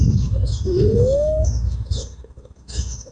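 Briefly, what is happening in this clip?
A flock of small birds chirping, with short high chirps repeating all through over a low rumble.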